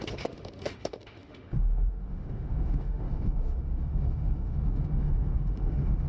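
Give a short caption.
A loaded metal shopping trolley rolling and rattling, with many small clicks.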